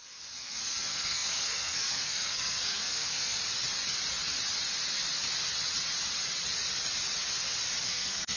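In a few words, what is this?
waterfall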